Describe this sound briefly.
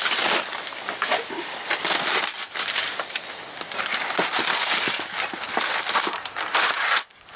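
Packaging crinkling and rustling, with small clicks and knocks, as the parts of an MX-80 pistol crossbow are taken out of the box and handled.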